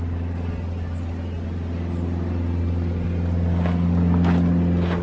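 Yamaha XJ750 Seca air-cooled inline-four engine running steadily on choke just after a cold start, fed by its stock four carburetors after sitting unused. The engine note swells slightly about three seconds in and eases off near the end.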